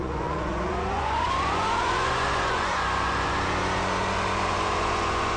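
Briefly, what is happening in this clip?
Mercedes-Benz S63 AMG's V8 revving hard during a burnout while its rear tyres spin and squeal.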